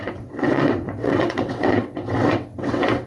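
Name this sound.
icing spatula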